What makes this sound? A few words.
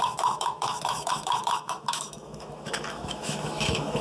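spoon beating eggs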